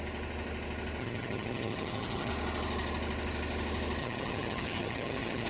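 Fairfax Connector transit bus idling at a stop: a steady low engine hum that grows slightly louder.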